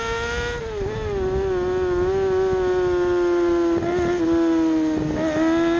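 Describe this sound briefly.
Yamaha YZF-R6's inline-four engine at racing revs, heard from onboard the bike: the pitch climbs steadily and drops sharply again and again as it works through the gears.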